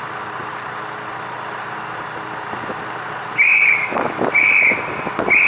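Steady wind and sea hiss, then, about three seconds in, three short high whistle blasts of the same pitch, about a second apart, with a brief noise between the first two.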